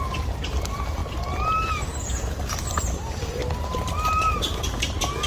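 Several macaques giving short arched coo calls that rise and fall in pitch, a few a second and overlapping at different pitches, over light clicks.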